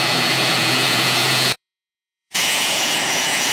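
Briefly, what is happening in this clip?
Twin-engine ATR turboprop airliner in Wings Air livery taxiing, a steady engine drone with a low hum.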